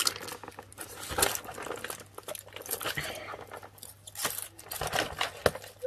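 Cardboard advent calendar being handled and a small gift from it unwrapped: quiet rustling and crinkling of paper and packaging with scattered light taps and clicks.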